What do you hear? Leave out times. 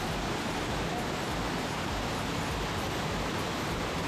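Tukad Cepung waterfall pouring into its pool: a steady, even rushing of falling water.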